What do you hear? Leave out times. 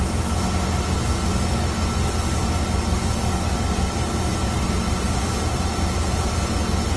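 Chizu Express HOT3500 diesel railcar heard from inside, a steady drone of engine and running noise with a faint constant whine.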